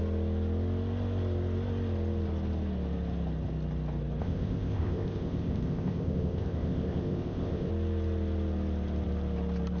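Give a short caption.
Side-by-side UTV engine running at low road speed, its pitch rising and falling again and again as the throttle is worked over rough trail.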